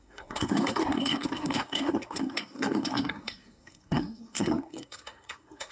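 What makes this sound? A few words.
leaves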